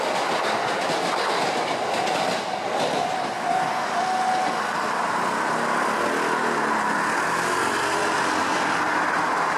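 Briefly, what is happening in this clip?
Sotetsu electric train running past at close range, its wheels clattering over the rail joints in rapid clicks.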